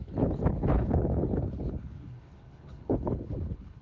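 Wind buffeting the microphone, heaviest in the first two seconds, with a short knock about three seconds in.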